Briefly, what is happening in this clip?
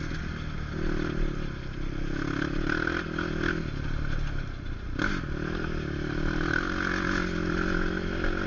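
Quad ATV engine running under changing throttle, its pitch rising and falling again and again, with rattling and knocks as the machine bounces over a rough, stony dirt track.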